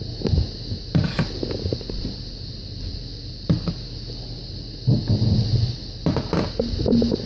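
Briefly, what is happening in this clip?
Kitchen handling noises: scattered knocks and clicks.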